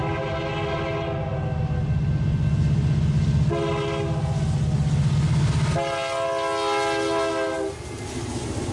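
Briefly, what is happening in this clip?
Union Pacific freight train's GE Dash 9 diesel locomotives blowing the air horn as they approach and pass.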